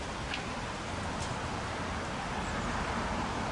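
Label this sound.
steam locomotive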